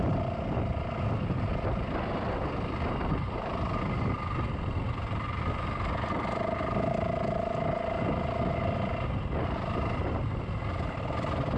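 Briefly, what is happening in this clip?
Yamaha dirt bike running as it is ridden along a trail, with a continuous rough rumble. A steady whine comes and goes over it several times.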